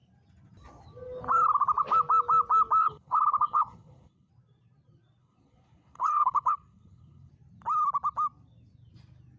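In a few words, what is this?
zebra dove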